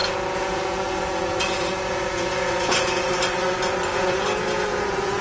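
An engine running steadily, with light clicks and scrapes of high-tensile fence wire as it is bent and wrapped around a steel post into a termination knot.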